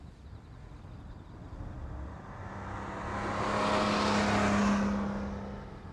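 A vehicle passing by: a steady hum and rushing noise swell to a peak about four seconds in, then fade away.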